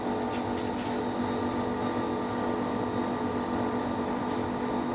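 Steady electric motor hum with a low drone and several steady overtones: the OCA film laminating machine's built-in vacuum pump running. A few faint clicks are heard in the first second.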